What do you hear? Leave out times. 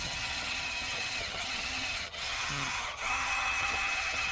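Small electric motors and gearboxes of radio-controlled construction models whining steadily as they run.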